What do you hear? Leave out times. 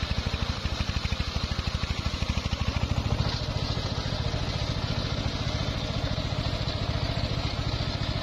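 Homemade engine-driven circular sawmill running steadily while sawing timber.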